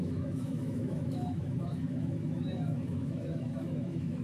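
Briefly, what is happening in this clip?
Steady low roar of a restaurant's commercial wok range.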